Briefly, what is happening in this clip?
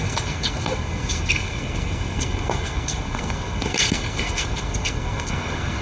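Tennis rally on an outdoor hard court.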